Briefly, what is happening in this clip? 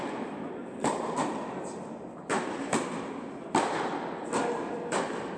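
Tennis balls being struck by racquets and bouncing on the court during a groundstroke rally.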